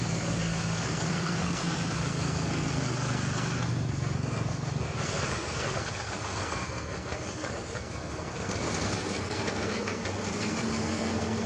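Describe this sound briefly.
Diesel engine of a UD self-loader truck labouring uphill under the weight of an excavator.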